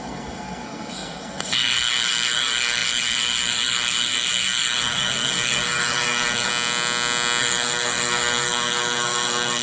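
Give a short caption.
Miller Multimatic 220 AC/DC welding aluminum in AC TIG mode.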